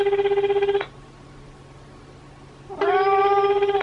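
Japanese telephone ringback tone playing through an iPhone's speakerphone while the call waits to be answered: a low tone with a fast flutter, one second on and two seconds off, sounding twice.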